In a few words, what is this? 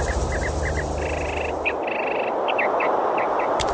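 wind and rain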